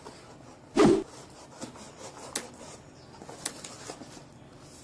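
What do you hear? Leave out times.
A cardboard shipping box being torn open by hand.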